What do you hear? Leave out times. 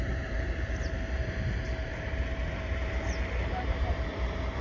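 Tractor engine running steadily: a continuous low rumble with a faint steady tone above it and a few sharp clicks.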